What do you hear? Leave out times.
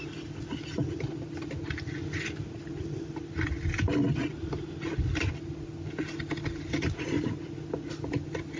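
Carving knife whittling white pine in short, irregular cuts, each a faint scrape or click as the blade slices off a chip, over a steady low hum.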